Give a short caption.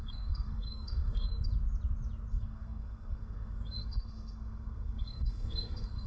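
A small songbird singing short bursts of quick, high chirping notes, repeated several times, over a low rumble of wind on the microphone.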